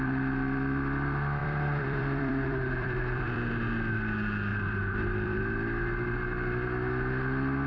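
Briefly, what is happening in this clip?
Small youth racing motorcycle's engine heard onboard at race speed, its pitch dropping as it slows for corners and climbing again on the throttle out of them.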